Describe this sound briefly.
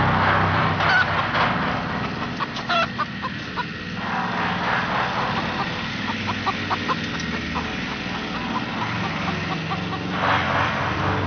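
Horror-film soundtrack.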